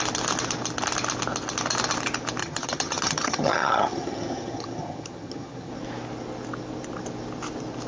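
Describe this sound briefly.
Lock picking: a pick worked rapidly in a steel padlock's keyway, a dense run of fine light metallic clicks and ticks.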